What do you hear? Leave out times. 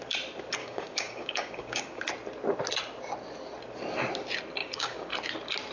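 Close-miked chewing and eating of sundae-gukbap (Korean blood-sausage and rice soup) taken by spoon from a bowl.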